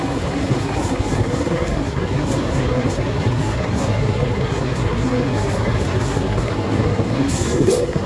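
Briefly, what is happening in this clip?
GE C44ACi diesel-electric locomotive running at close range, a loud steady low engine drone.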